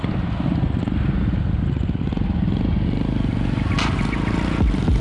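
Small engine of a handmade mini bike running steadily with a fast, even firing beat. There is a sharp click about four seconds in.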